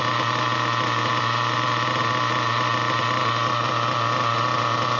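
Nitro RC car glow engine idling steadily at an even pitch, its low-speed needle set just right.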